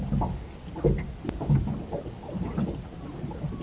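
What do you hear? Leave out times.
Small waves slapping against the hull of a small moored fishing boat (kase).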